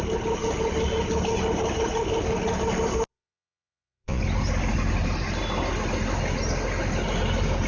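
Tractor engine running steadily, driving a PTO water pump, with a constant hum. The sound drops out completely for about a second midway, returns with a deeper rumble, and a sharp click comes near the end.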